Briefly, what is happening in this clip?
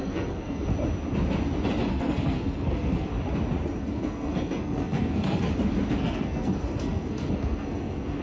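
R46 subway car running on open track, heard from inside the car: a steady low rumble with the wheels clacking over rail joints.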